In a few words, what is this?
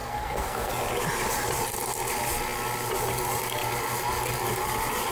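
stand mixer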